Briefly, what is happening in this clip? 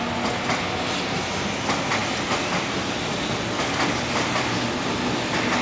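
Sydney Trains Waratah electric train A15 pulling away: its traction motors whine and rise in pitch as it gathers speed. Its wheels click over rail joints.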